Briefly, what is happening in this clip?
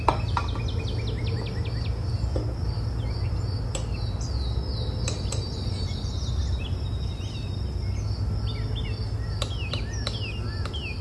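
Crickets chirping steadily, with bird calls coming in now and then as runs of falling chirps. A few sharp taps of a chef's knife striking a bamboo cutting board stand out.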